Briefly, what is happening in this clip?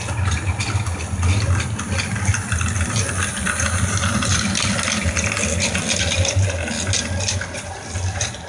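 Plarail-type battery toy train running around a plastic track loop: a small electric motor whirring steadily while the wheels and couplings rattle on the plastic rails, getting louder and quieter as it goes round.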